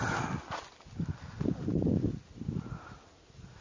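Irregular footsteps on a rocky, snow-patched trail, quietening in the last second.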